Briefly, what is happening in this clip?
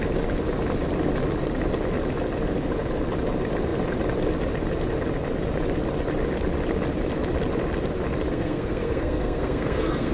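Mushroom curry with young tamarind leaves boiling steadily in a large metal pot, an even bubbling.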